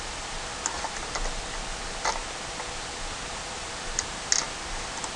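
Scattered light clicks of a computer mouse and keyboard, irregularly spaced, the clearest about two and four and a half seconds in, over a faint steady computer hum.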